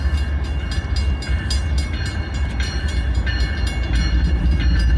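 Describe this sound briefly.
Norfolk Southern freight train passing: a bell rings in steady, even strokes as it draws near.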